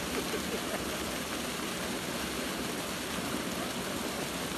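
Water pouring out of a corrugated metal culvert pipe into a stream pool: a steady, even rush.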